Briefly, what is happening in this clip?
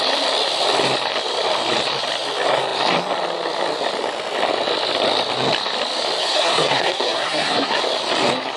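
A Plarail battery-powered toy train running steadily along plastic track, its small motor and gears whirring and its wheels rolling over the rail joints.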